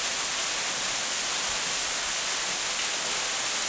Small Waterfall (more distant approach)
At the National Park of Germany. In some spots there is unfortunately a little bit of recorder movement noise. But there is still a lot of audio that can be used without a problem. Normalized +6db.
waterfall, waterfall-distant-recording